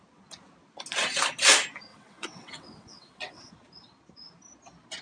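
A short rustling scrape about a second in, from firelighter cubes being handled at the barbecue. After it come faint, high, short bird chirps and a few light clicks.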